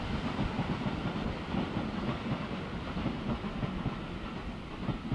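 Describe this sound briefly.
Southern Railway Q Class 0-6-0 steam locomotive No. 30541 and its train heading away.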